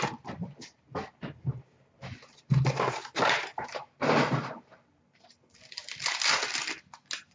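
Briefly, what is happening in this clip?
Hockey card box and packs being opened by hand: irregular crinkling, tearing and rustling of wrappers, cardboard and cards, in close bursts with short pauses.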